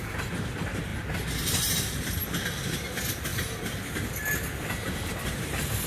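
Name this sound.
freight train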